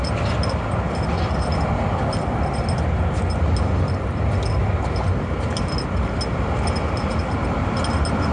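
Steady outdoor background noise: a low rumble with a hiss over it, and faint, scattered light ticks.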